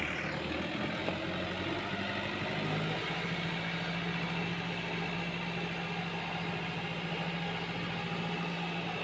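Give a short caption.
New Holland TT4.90 tractor's diesel engine running as the tractor drives across the yard.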